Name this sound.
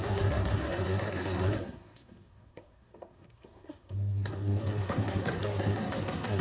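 sewing machine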